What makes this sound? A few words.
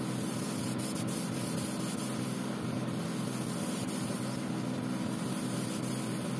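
spray gun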